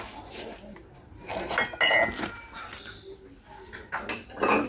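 Ceramic tableware clinking and knocking as it is handled on a shelf: two sharp clinks about two seconds in, the second with a short ring, and a few more knocks near the end.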